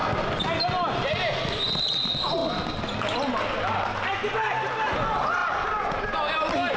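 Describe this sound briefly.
Basketball game in a gym: the ball dribbling on a hardwood court and sneakers squeaking, under a steady hubbub of voices from players and spectators.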